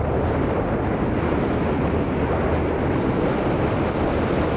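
Steady rush of wind on the microphone and water washing past a moving boat, with a low, even rumble underneath.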